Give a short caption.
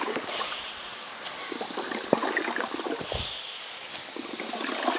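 Foot pump of a portable pressure shower being pressed by hand, stroke after stroke, pushing air into the filled water bag to pressurize it.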